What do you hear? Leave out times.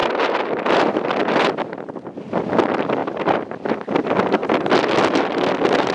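Strong wind on the microphone during a thunderstorm.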